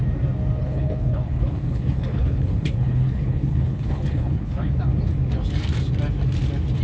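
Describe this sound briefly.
Steady low rumble of a moving vehicle heard from inside, with scattered light clicks and rattles and indistinct voices in the background.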